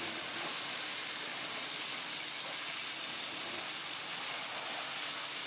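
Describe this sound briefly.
Hose jet of water spraying hard against a tractor's rear hitch, axle and tyres: a steady hiss with splashing.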